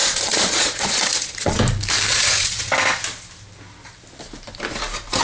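Packaging of a trading-card box being handled: plastic wrap crinkling and cardboard rustling in irregular bursts, with a quieter pause a little after the middle.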